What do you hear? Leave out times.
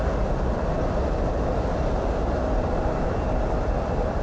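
Boeing 767-300 twin-jet airliner climbing out at takeoff thrust.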